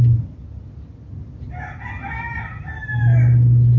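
A steady low hum cuts out about half a second in and comes back just after three seconds in. In the gap, a faint pitched animal call of several bending tones lasts about two seconds.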